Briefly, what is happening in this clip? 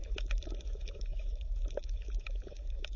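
Water bubbling and gurgling, with many irregular small pops over a steady low rumble.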